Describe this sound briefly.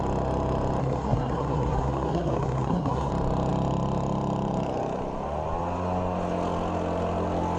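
Small gasoline engine of lawn-care equipment running.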